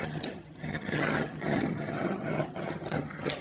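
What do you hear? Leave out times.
Box cutter blade slicing through the packing tape along a cardboard box's seam.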